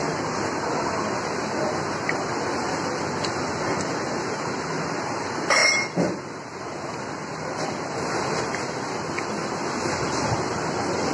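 Steady rushing background noise with a few faint clicks, and one loud sharp metallic clank about five and a half seconds in, from steel dishware knocked during a meal.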